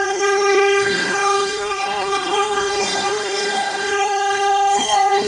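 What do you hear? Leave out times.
ATC CNC router working, first with a steady hiss.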